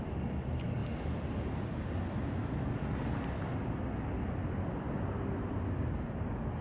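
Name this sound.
city ambience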